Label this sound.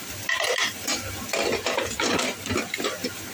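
kitchenware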